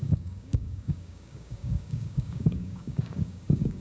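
Handling noise of a handheld microphone being passed along: irregular low thumps and bumps with a few sharp clicks.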